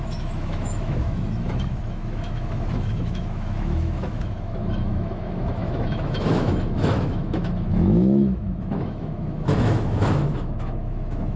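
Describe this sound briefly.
Off-road buggy engine running.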